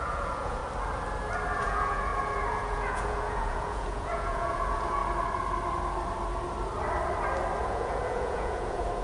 Heide, Dresden, Deutschland - Wolf, Wölfe Heulen!?
ein wirklich beeindruckendes Wolfs-singen, mit jungen Wölfen, wie erklärt wurde.
das tonschnipsel ist original, ohne bearbeitungen. man hört schön den regen. ist vom jörg "düse" düsterhöft er ist begeisterter hobbyornithologe und hat das quasi "mitgenommen" als beifang. dresdner heide, zw. langebrück/radeberg, gehört ri. radeberg/arnsdorf. ende märz um sechse :-)